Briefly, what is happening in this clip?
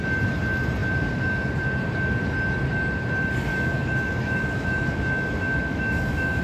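Freight train's boxcars and tank cars rolling steadily past a grade crossing: a continuous low rumble of wheels on rail. A steady high tone sounds over it throughout.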